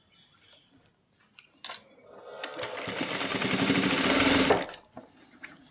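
Sewing machine stitching through fabric: after a small click, it runs up into a fast, even stitching rhythm that grows louder for about two seconds and then stops abruptly.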